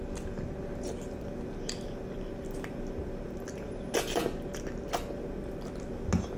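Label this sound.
fork on plate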